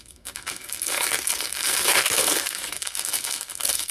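Packaging crinkling as a small packet of stickers is opened and handled, starting about half a second in.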